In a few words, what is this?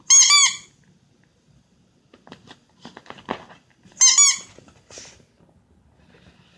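squeaky toy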